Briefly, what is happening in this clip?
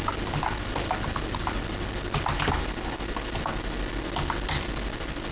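Computer keyboard typing.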